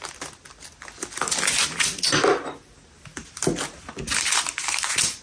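Small plastic bags of leftover diamond-painting drills crinkling as they are handled, in irregular bursts, with a sharp click near the end.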